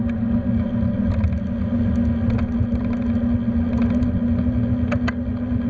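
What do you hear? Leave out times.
Riding noise from a moving bicycle picked up by a camera mounted on the bike: a steady hum over road rumble and wind on the microphone, with a few light rattling clicks.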